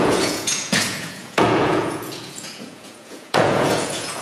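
A sledgehammer striking a plaster and masonry wall four times, the second blow lighter, each hit followed by a crumbling rattle of broken plaster and rubble as a walled-in chimney is knocked open.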